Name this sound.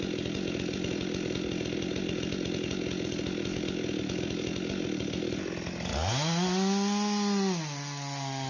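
chainsaw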